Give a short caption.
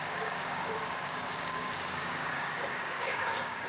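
Long beans and potato wedges sizzling as they fry in oil in a nonstick pan, stirred with a wooden spatula that knocks against the pan a couple of times.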